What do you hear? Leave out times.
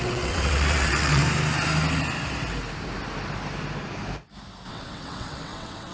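City buses driving past at a street stop.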